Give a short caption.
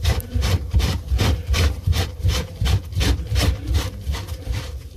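Gloved hands rubbing and gripping a plastic sink drain trap: a rapid, irregular run of scrapes and small knocks.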